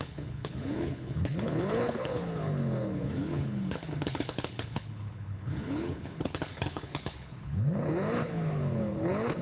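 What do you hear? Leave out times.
A car's V8 running low as the car pulls away.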